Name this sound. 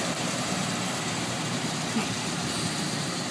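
car engine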